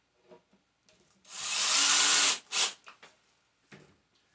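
Power drill driving a screw into the bookcase panel: one run of about a second starting about one and a half seconds in, then a short second burst to seat it, with a few light knocks around it.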